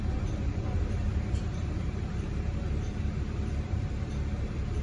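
Interior cabin noise of a 2018 Nova Bus LFS hybrid-electric bus under way: a steady low rumble of the drivetrain and road noise.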